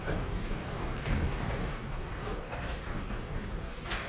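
Footsteps and small knocks of people walking in, over a steady low rumble of room noise.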